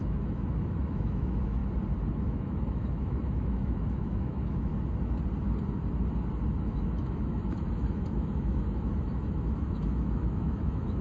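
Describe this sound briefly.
Jet airliner cabin noise in flight: a steady drone of engines and rushing air heard from a window seat, heaviest in the low range.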